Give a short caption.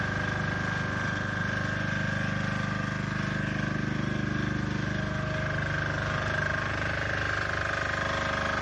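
Small portable engine generator on a mobile asphalt recycling machine running steadily, an even engine hum with a high steady tone over it.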